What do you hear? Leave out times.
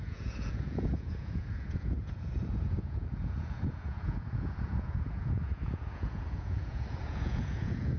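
Wind buffeting the microphone: a low, gusting rumble that rises and falls unevenly.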